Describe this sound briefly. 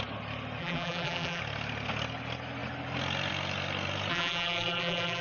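Tractor engine running steadily, its pitch stepping up and down.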